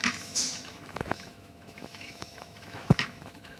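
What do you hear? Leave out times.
Handling noise from hand wiring work: irregular clicks, taps and scratching as insulated wires are handled and pushed onto the terminals of a fan regulator module and socket in a small wooden box.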